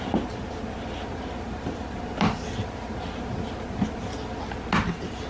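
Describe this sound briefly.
A pit bull chewing on a plush stuffed toy: a few short, sharp clicks over a steady low background hum.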